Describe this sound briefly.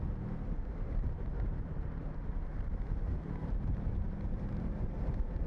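Motorcycle riding at speed: heavy wind rushing over the microphone, with the steady drone of a Kawasaki Versys 650's parallel-twin engine underneath.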